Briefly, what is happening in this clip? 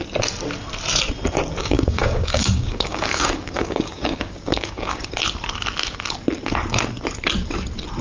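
Close-miked chewing of crunchy fried samosa pastry: a steady run of crisp crunches and crackles.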